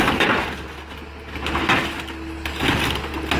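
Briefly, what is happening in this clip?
Hydraulic orange-peel grapple crushing and tearing a car's body.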